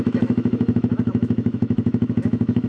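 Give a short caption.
Small motorcycle engine running.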